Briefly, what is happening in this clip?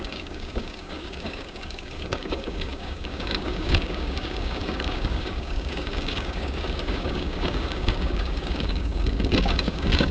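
Bicycle tyres rolling over a gravel and dirt path, heard through the rear-mounted Cycliq bike camera, with wind noise on its microphone and scattered clicks of grit and rattles.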